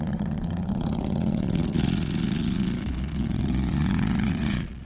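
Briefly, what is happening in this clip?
2005 Harley-Davidson Road King's 88-cubic-inch Twin Cam V-twin, breathing through true dual headers and unbaffled 33-inch fishtail pipes, riding off and accelerating, its pitch rising and falling as it pulls away.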